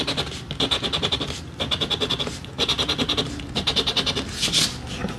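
A coin scraping the scratch-off coating on a paper lottery ticket in several runs of rapid back-and-forth strokes, with short pauses between the runs.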